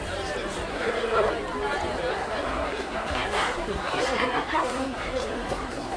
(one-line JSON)
{"title": "Nakasero Market, Kampala, Uganda - Among the traders...", "date": "2010-07-10 07:05:00", "description": "An early morning stroll among the vegetable stalls of busy Nakasero Market… it’s hard to make a way through the crowd; many traders display their merchandise on plastic sheets on the floor, man carrying heavy crates and sacks are rushing and pushing their way through…", "latitude": "0.31", "longitude": "32.58", "altitude": "1181", "timezone": "Africa/Kampala"}